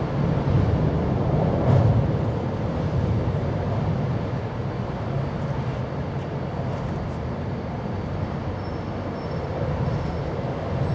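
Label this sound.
background noise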